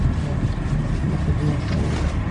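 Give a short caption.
Passenger lift climbing inside the Eiffel Tower, heard from inside the cabin: a steady low rumble and hum.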